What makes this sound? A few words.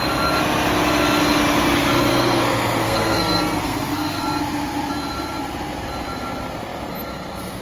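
garbage truck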